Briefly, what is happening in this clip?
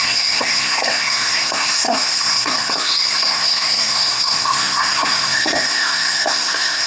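Chorus of insects such as crickets, with high trills repeating in pulsed runs.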